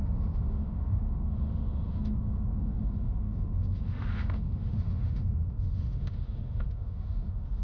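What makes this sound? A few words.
car engine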